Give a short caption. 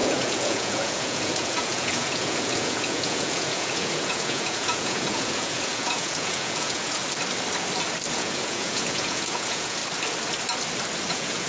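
Heavy rain falling steadily, a continuous hiss dotted with many sharp drop ticks.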